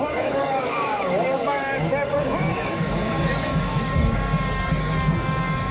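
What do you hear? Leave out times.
Motocross motorcycle engines revving.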